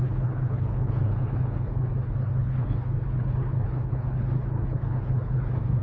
In the harbour of Skudeneshavn at a rock full with breeding seagulls on a windy summer day. The permanent sound of a ship motor nearby.
international sound scapes - topographic field recordings and social ambiences